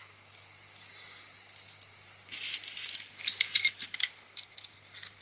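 Small metal clicks and scrapes of a thin steel mini circular saw blade being fitted onto a rotary-tool mandrel and its screw turned by hand. Scattered faint clicks come first, then a denser run of clicks from about two seconds in.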